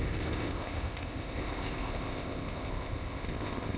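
Adventure motorcycle engine running under way, with a constant low rumble; its steady note breaks off about a second in and comes back lower near the end.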